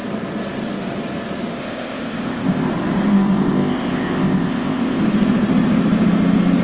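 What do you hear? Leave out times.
Scania N113CRB city bus heard from inside the passenger cabin: engine and drivetrain drone under road noise as it drives.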